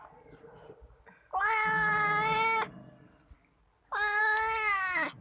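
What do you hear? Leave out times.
Domestic cat yowling in six long, wavering calls, with a low growl beneath them, as it eats a rat it has caught.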